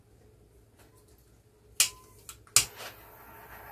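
Two sharp clicks about three-quarters of a second apart, then a faint steady hiss.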